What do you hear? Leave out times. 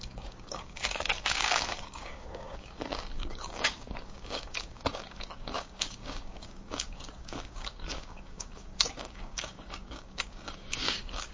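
Close-up crunching and chewing of crispy hard-shell tacos: many sharp, irregular crunches as two people bite and chew.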